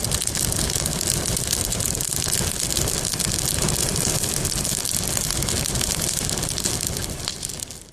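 Wood campfire crackling, with many sharp pops and snaps over a low rumble of burning. It fades out near the end.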